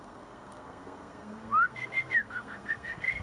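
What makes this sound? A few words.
whistling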